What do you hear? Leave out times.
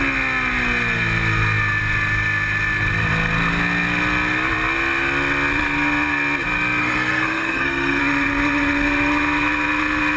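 Kawasaki Ninja 650R's parallel-twin engine heard from a GoPro mounted on the bike at racing speed, its pitch climbing under acceleration and dropping several times as the rider brakes and shifts for corners. A steady rush of wind runs over the microphone underneath.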